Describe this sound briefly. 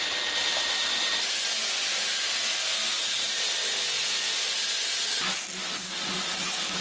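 A workpiece pressed against a spinning abrasive wheel on an electric motor: a steady hissing rasp that shifts in tone several times.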